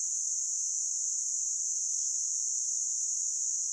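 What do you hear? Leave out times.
Dense insect chorus, a steady high-pitched shrill drone that never lets up.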